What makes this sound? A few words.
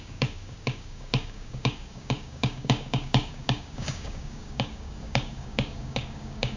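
stylus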